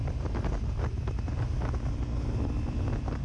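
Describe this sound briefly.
Steady, loud wind rumble on the microphone at highway speed on a Kawasaki Ninja 300, with the bike's parallel-twin engine running evenly underneath.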